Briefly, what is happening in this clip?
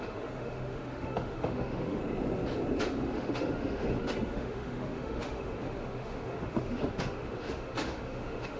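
Seibu 2000 series electric train running, heard from inside the car: a steady motor and gear whine over the running noise, with a run of sharp clicks from the wheels and rails.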